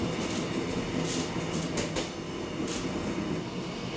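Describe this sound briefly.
Passenger train running on the rails, heard from inside the carriage: a steady rumble with scattered clicks from the wheels.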